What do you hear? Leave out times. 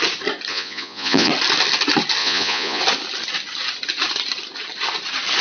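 Mylar and plastic bags rustling and crinkling while dry rolled oats are handled.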